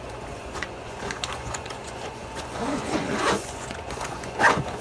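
Small items being handled by hand: short rasping scrapes and a few light clicks, the loudest click about four and a half seconds in.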